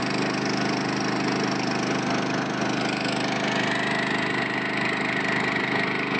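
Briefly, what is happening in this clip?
Small boat engine running at a steady speed with the boat under way, an even, unchanging drone.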